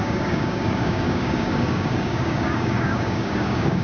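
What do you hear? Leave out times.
Steady cabin noise inside a Boeing 767-200ER on approach: engine and airflow noise heard from a seat over the wing, with a faint steady whine.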